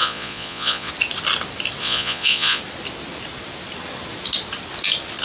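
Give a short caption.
Snap-off utility knife blade cutting into a piece of dry soap, giving quiet crisp crunching and scraping clicks.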